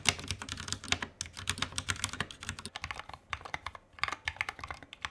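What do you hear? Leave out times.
Typing on three 60% mechanical keyboards in turn.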